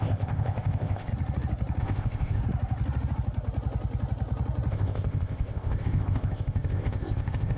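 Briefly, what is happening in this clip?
Motorcycle engine running steadily under way, a continuous low, fast-pulsing note heard from the rider's seat.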